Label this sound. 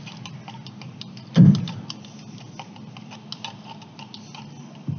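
stirring stick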